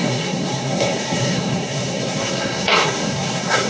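Winged termites (aku) frying without oil in a large aluminium pot, stirred with a wooden spatula: a steady low sizzle with the scrape of stirring. One sharp, louder sound about three seconds in.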